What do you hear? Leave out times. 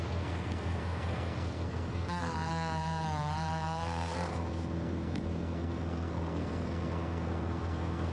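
Gas chainsaw revving up and cutting into a maple trunk in two bouts.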